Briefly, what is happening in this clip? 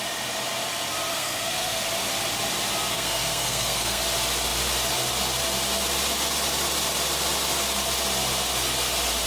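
Homemade 2x72 belt grinder driven by a 2.65 horsepower treadmill motor, its belt and wheels running with a steady rushing whir.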